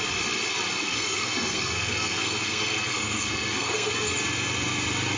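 Electric countertop blender motor running steadily, blending a shake.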